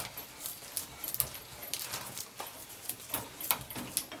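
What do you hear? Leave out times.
Bench vise handle being swung and turned on a steel workbench, giving irregular metal clicks and clanks as the jaws are opened to take the brake chamber push rod.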